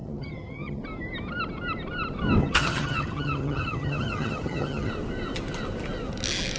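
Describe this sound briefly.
Seagulls calling over and over in short, wavering cries above a steady low rushing background.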